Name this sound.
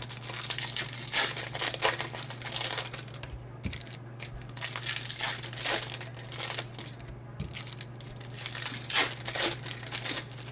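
pack wrapper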